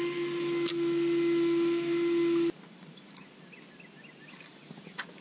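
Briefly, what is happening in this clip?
MotorGuide electric trolling motor humming steadily, with a few sharp clicks over it.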